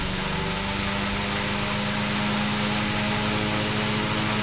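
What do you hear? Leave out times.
A 1940s A.C. Gilbert Polar Cub 12-inch electric fan, its motor freshly oiled, switched on and spinning up to speed.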